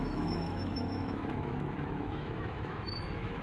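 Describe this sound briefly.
Motorcycle tricycle's engine running steadily with road rumble, heard from the sidecar while riding over the road.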